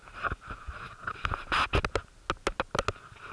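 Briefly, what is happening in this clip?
Handling noise on a ball-cap-mounted GoPro.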